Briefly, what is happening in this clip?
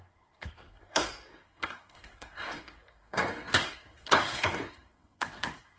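Irregular light clicks and taps of a small screwdriver and fingers on the plastic and metal parts of an open laptop.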